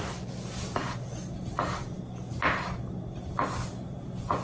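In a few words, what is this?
knife chopping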